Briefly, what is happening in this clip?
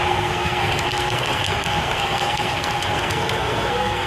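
Athearn HO-scale tank cars rolling along model track, their small metal wheels clicking irregularly over the rail joints, over a steady hum.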